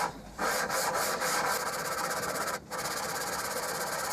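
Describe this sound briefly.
Flat back of a steel chisel scrubbed rapidly back and forth on the 600-grit side of a diamond sharpening plate wetted with soapy water, flattening the chisel's back at the tip.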